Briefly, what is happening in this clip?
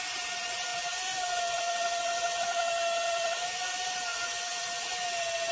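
Random orbital sander running steadily, sanding paint off the face of a routed wooden board. It gives a steady whine that wavers slightly in pitch as the sander is pushed along, over a hiss.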